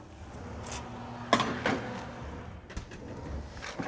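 A baking sheet and oven door being handled: one sharp clunk about one and a half seconds in, with a few lighter knocks and clicks around it.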